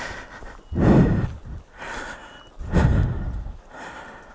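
A person breathing heavily close to the microphone, about one breath a second, with every other breath louder.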